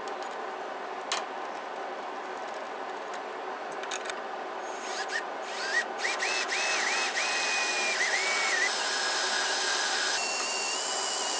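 A single sharp click, then a cordless drill running in short spurts before running steadily for a few seconds while boring pilot holes for self-tapping screws into the metal side of a planer. Its whine steps up in pitch partway through and cuts off near the end.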